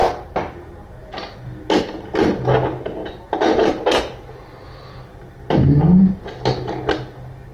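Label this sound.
hand handling parts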